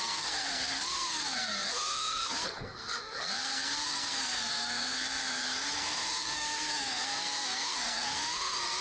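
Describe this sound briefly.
FPV quadcopter's brushless motors and propellers whining loudly, the pitch rising and falling with the throttle.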